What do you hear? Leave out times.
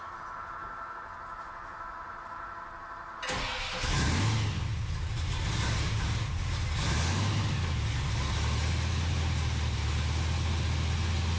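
Electric water pump whining steadily.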